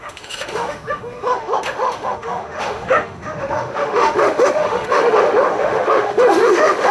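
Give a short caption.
A large pack of kennelled dogs barking, yipping and whining all at once in a dense, overlapping chorus.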